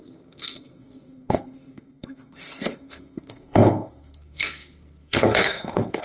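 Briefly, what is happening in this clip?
Large scissors snipping open a cardboard toy box.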